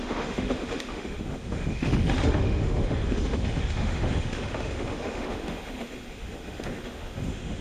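Mountain bike rolling over a loose, soft-dirt trail, with wind rushing over the camera microphone and scattered short knocks and rattles from the tyres and bike.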